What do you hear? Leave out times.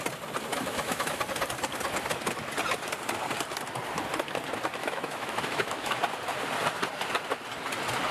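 Miniature steam train heard from its passenger carriage on the move: a steady running rumble with continual clicks and knocks of the small wheels over the rail joints.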